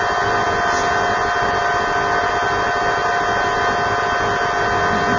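A steady hum and hiss, with a few held tones.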